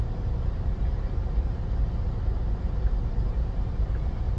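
Semi-truck diesel engine idling, a steady low rumble heard from inside the cab.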